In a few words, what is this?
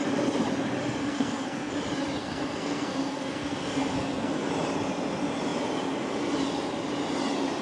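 freight train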